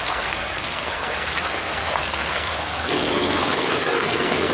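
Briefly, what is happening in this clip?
River water flowing and trickling steadily, with a thin, constant high-pitched tone over it.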